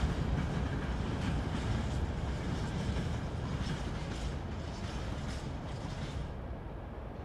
Field recording of train sounds
field-recording, railway, train